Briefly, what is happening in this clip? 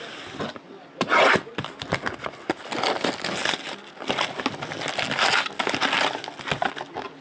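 A Panini Contenders Draft Picks cardboard hobby box being torn open and its foil-wrapped card packs crinkling as they are pulled out and stacked, in several bursts of rustling and tearing.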